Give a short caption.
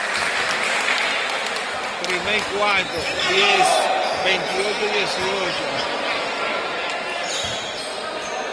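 Basketball game on an indoor court: the ball bouncing and players' shoes on the floor, with players and spectators calling out.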